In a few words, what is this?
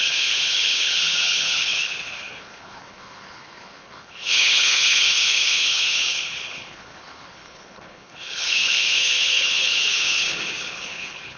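breathing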